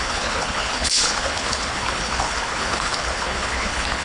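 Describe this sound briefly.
Irregular sharp clicks and snaps of hard objects being handled, over the steady wash of a stream.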